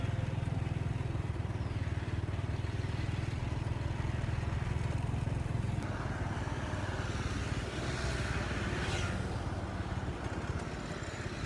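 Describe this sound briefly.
Motor scooter engine running under the camera.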